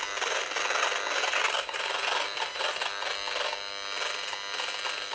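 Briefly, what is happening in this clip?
EMFields Acousticom 2 RF detector's speaker howling and clicking in a dense, continuous buzz: the meter's audio rendering of a strong pulsed microwave signal, which the owner takes for a directed-energy beam aimed at her.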